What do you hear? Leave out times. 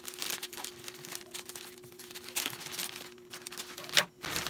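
Packaging being handled and crinkled.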